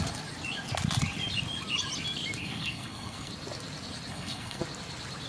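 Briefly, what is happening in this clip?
Birds chirping over a steady high-pitched whine.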